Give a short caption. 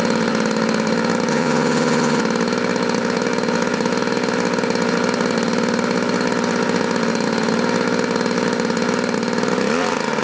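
DLA 56 single-cylinder two-stroke model-aircraft gasoline engine running on a test stand.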